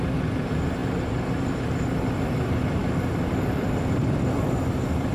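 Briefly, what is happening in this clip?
Boeing 737-800 jetliner passing low overhead.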